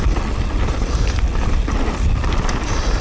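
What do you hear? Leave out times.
Mountain bike riding fast down a dirt forest trail: a steady low rumble of tyres on dirt.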